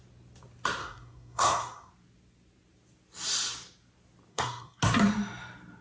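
Makeup tools handled and set down on a vanity table: two sharp taps about half a second in, a short soft hiss in the middle, then two more knocks with a brief clatter near the end as a powder compact is picked up.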